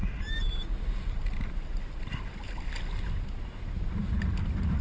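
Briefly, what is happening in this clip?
Shallow surf water sloshing and lapping around a hooked striped bass as it is led in at the water's edge.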